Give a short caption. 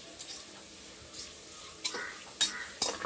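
Sliced onions sizzling in hot coconut oil in an aluminium pressure cooker while a steel spoon stirs them, scraping and clicking against the pot many times at an irregular pace over a steady frying hiss.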